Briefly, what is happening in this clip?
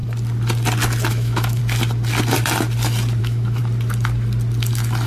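Clear plastic shrink wrap being torn and peeled off a Blu-ray case, crinkling and crackling.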